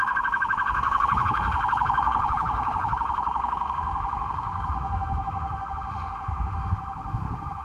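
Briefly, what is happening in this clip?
Federal Signal SS2000 SmartSiren sounding and switching between tones: first a fast warble.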